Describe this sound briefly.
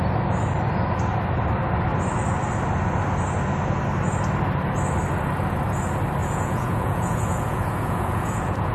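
Steady low rumble of a large river towboat's diesel engines pushing a barge tow, unchanging throughout.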